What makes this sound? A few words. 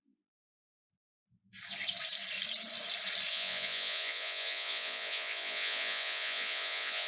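frying oil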